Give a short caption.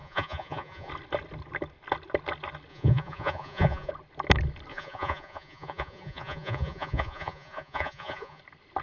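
Kayak being paddled down a shallow river: water splashing and gurgling around the bow.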